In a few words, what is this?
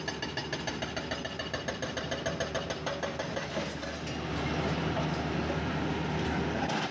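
hydraulic breaker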